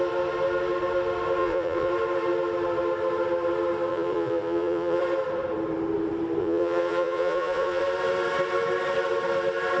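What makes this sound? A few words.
steam whistle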